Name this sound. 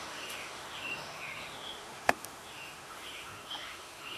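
birds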